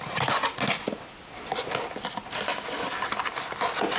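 Cardboard camera box being opened by hand and its paper inserts handled: scattered rustles, scrapes and light taps of card and paper, with a quieter stretch just over a second in.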